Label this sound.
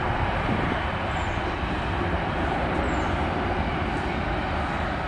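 jet engine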